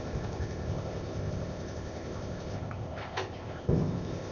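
Kitchen range-hood extractor fan running with a steady hum and whoosh. A single knock about four seconds in.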